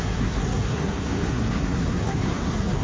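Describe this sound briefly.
Chevrolet Spark hatchback creeping slowly forward over a wet road: a steady low rumble with an even hiss.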